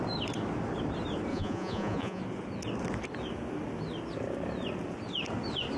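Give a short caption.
A brood of chicks peeping over and over in short, falling high notes, with a hen clucking now and then and scattered sharp clicks.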